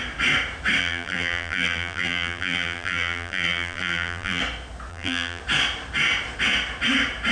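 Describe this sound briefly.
Kapalabhati breathing.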